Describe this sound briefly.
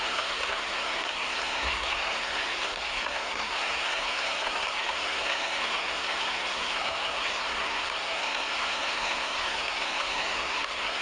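Rain pattering steadily on a car windshield, a dense, even hiss of drops striking the glass.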